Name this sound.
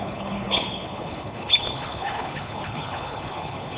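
robin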